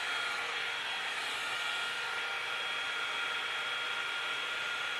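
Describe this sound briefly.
Tymo hot-air blow-dry brush running steadily: a rushing hiss of air with a steady motor whine.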